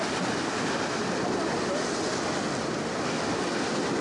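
Steady rushing of river water with wind noise on the microphone: a constant, even wash with no distinct tones or knocks.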